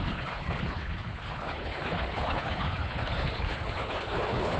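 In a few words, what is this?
sea waves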